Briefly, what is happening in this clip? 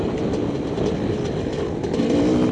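Enduro dirt bike's engine running and being revved on and off as it is ridden along a rough trail, its pitch rising and falling with the throttle.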